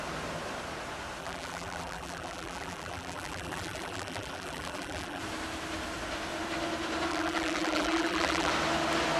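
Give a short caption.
Nickel Plate 765, a 2-8-4 Berkshire steam locomotive, approaching with a train.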